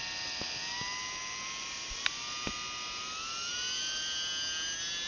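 Electric motor and propeller of an E-flite UMX Timber radio-control floatplane whining at full throttle on its takeoff run from the water, the pitch climbing steadily as it gathers speed. A few light ticks sit under it.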